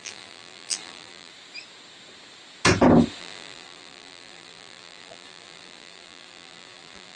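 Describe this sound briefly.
A wooden room door being pushed shut: a few faint clicks.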